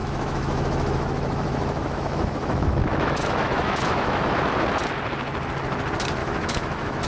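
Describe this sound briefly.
Helicopter running steadily.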